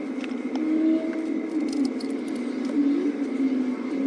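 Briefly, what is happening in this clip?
Metal tools clicking and clinking against an MG Midget ribcase gearbox as its change selector bolts are undone.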